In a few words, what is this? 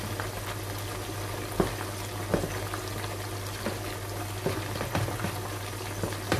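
spoon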